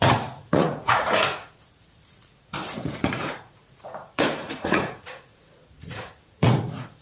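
A metal spoon scooping and stirring potting soil mixed with perlite and vermiculite in a plastic tray. The stirring comes as a string of short scraping rustles, roughly one a second, with short pauses between strokes.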